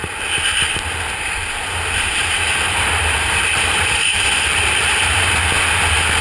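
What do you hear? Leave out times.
Skis running fast over groomed corduroy snow.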